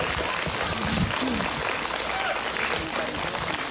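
Audience applauding steadily, with a few faint voices heard through the clapping.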